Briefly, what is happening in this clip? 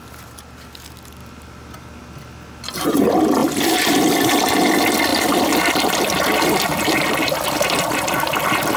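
A 1955 Briggs toilet flushing with a washcloth in the bowl.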